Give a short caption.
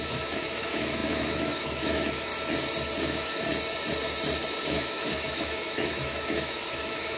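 Scarlett electric hand mixer running steadily, its beaters whisking egg yolks and trickled-in oil into mayonnaise in a plastic bowl, the motor's hum rising slightly in pitch.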